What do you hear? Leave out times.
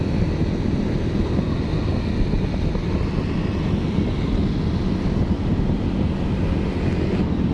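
Motorcycle riding at a steady speed: the engine's low hum under a steady rush of wind on the microphone, with no change in throttle.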